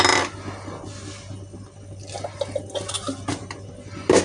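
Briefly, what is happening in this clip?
Food processor's plastic bowl and blade being handled.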